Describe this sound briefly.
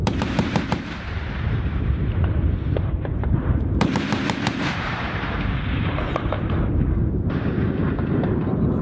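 Short bursts of rapid fire from an AH-1Z Viper's M197 20mm three-barrel Gatling cannon.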